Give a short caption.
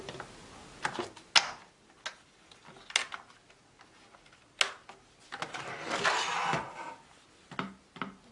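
Light clicks and scrapes of metal tweezers picking dust out of a cordless stick vacuum's floor head.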